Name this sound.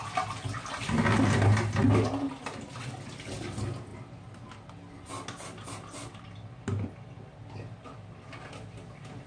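kitchen sink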